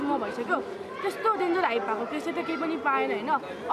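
Only speech: a woman talking steadily into an interview microphone.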